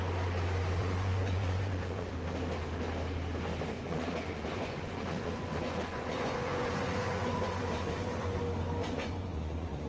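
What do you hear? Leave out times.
Diesel train passing at close range.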